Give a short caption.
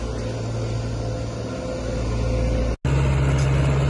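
Diesel engines of Sany excavators running. First a small Sany excavator's engine rises and falls as the machine works.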